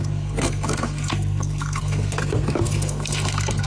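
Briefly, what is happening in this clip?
Water sloshing, splashing and dripping as soaking sea cucumbers are scooped out of a plastic tub with a wire mesh strainer.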